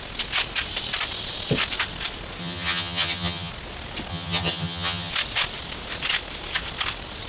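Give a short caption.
Green corn husks crackling and tearing irregularly as ears of Silver Queen sweet corn are shucked by hand, with sharp snaps now and then.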